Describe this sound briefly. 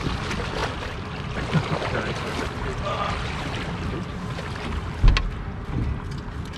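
A hooked catfish splashing and thrashing at the surface beside the boat as it is played to the landing net, over a steady rush of water and wind.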